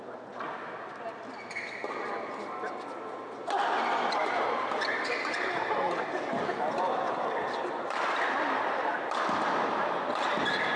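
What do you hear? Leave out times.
Badminton rally: sharp racket-on-shuttlecock hits.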